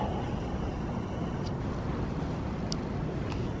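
Steady low rumble of wind blowing against a metal-sided indoor riding arena, with a few faint ticks.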